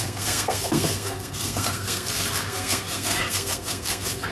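Gloved hands rustling and shifting raw marinated chicken wings in a stainless steel pot, with crinkling of the plastic gloves and a few short knocks.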